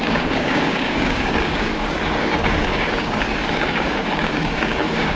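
Steady rushing noise of a mountain bike rolling along a dirt trail: knobby tyres on dirt and gravel with wind on the camera's microphone, and a few small clicks and rattles from the bike.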